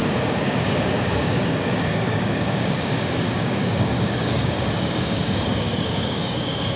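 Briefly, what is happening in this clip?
H5 series Shinkansen pulling in along the platform and slowing, a steady rush and rumble of the train running past.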